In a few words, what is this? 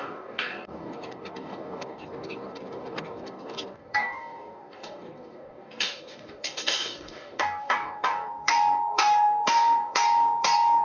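hammer and anvil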